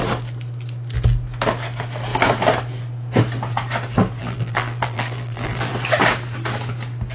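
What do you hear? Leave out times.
Clear plastic wrapping and foil trading-card packs of a Panini Certified basketball box crinkling and tearing under the hands in quick irregular crackles, over a steady low hum.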